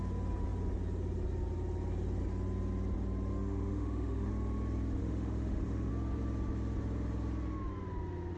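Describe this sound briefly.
Ural truck running continuously as it drives over soft sand, its engine drone underlaid by a high whine that slowly drifts up and down in pitch.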